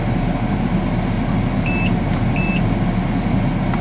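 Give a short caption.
Car engine running steadily, heard inside the cabin.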